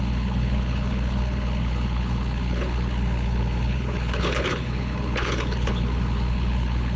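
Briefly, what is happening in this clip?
Yanmar mini excavator's diesel engine running steadily while the bucket digs around a tree stump.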